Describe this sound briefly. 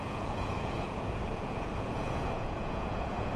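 Electric commuter train running past at a level crossing: a continuous loud rush of wheels on rails with a steady whine over it.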